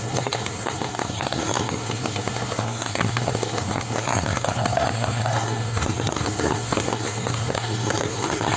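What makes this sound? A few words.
rain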